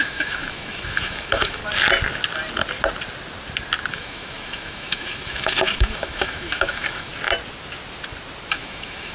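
Sharp, irregular clicks and taps of trekking pole tips striking rock steps, about a dozen in all, with several in quick succession a little past the middle.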